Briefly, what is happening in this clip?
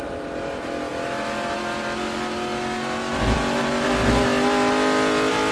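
Ford GT40's V8 engine at racing speed, heard from inside the cockpit: it revs up through the gears, its pitch dropping suddenly at each upshift.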